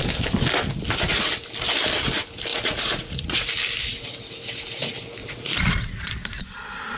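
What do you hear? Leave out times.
Charcoal briquettes clattering as they are poured from a paper bag into a metal chimney starter.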